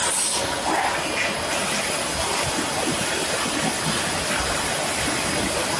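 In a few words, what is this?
pneumatic valve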